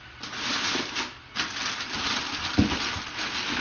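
Brown kraft packing paper rustling and crinkling as hands dig through a stuffed cardboard box, starting about half a second in, with a brief pause and a thump a little before the end.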